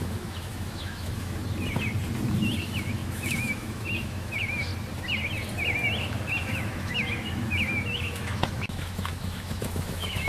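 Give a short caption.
Hoofbeats of Quarter Horses trotting and cantering loose on soft dirt arena footing, over a steady low rumble.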